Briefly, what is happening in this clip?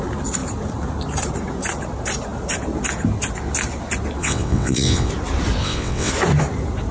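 Scissors cutting through cotton dress-shirt fabric: a string of faint, irregular snips and crunches.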